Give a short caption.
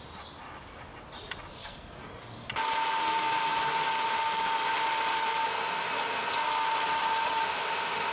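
Metalworking on a stove built from steel car rims, heard in abruptly cut clips. It opens with the crackling hiss of arc welding.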